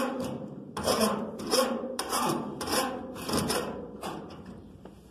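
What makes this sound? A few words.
body file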